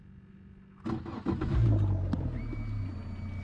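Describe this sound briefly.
Scattered clunks and knocks as a bow-mounted Minn Kota Riptide trolling motor is stowed.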